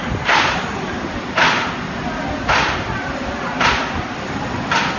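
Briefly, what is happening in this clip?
B&M wing coaster station.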